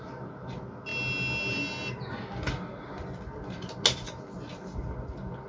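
Small piezo buzzer on an Arduino RFID lock sounding one steady, high-pitched beep about a second long, starting about a second in. This is the lock's signal that an unrecognised card was scanned and access was denied. A single sharp click follows about three seconds later.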